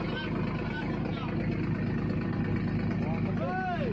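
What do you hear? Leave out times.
A boat's engine running steadily, with men's voices talking over it now and then.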